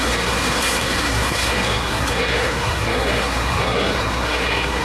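A vehicle's reversing alarm beeping steadily, about two beeps a second, over the low rumble of a running engine. Two short hisses sound about a second in.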